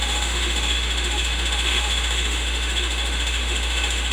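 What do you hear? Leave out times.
Film projector running: a steady mechanical whir with a low hum, kept up without change.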